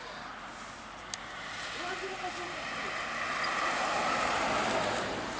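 A car passing along the street, its sound swelling through the second half, with faint voices in the background.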